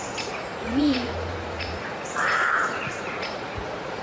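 Small birds chirping repeatedly in the background, with short high chirps coming every fraction of a second.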